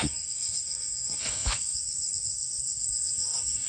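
Steady high-pitched insect chorus, with a few soft footsteps on dry grass, one just after the start and one about two seconds in.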